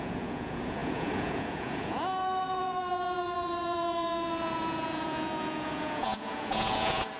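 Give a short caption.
Fire engine's diesel engine running with a steady rumble.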